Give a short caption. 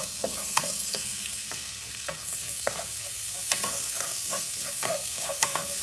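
Chopped red onion frying in hot bacon grease in a wok.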